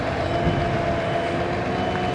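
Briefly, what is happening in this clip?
Scania 6×4 tractor unit reversing slowly with a heavy multi-axle trailer: its diesel engine runs steadily at low revs while a reversing alarm beeps in an even rhythm.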